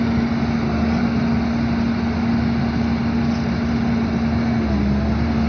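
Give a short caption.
Doosan DX160W wheeled excavator's diesel engine and hydraulics running steadily with a constant hum while the boom and arm are worked.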